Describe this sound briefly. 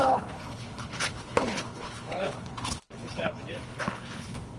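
Tennis rally on a hard court.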